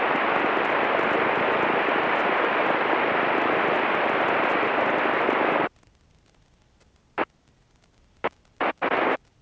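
Steady static-like hiss on the cockpit headset/intercom audio feed, with none of the engine's own note. It cuts off suddenly about five and a half seconds in, as the squelch closes, leaving near silence broken by a few short bursts of hiss as the audio briefly reopens.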